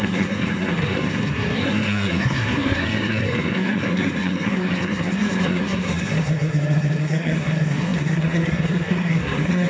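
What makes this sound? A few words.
drone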